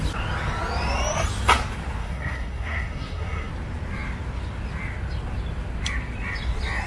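The stock 390 brushed electric motor of a WLtoys A959 RC buggy whines, rising in pitch as it speeds up in the first second or so; a sharp click follows. Then a bird gives short calls repeated about every half second, over a steady low rumble.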